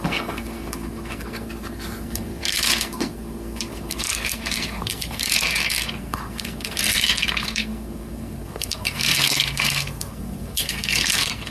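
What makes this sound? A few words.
dog toy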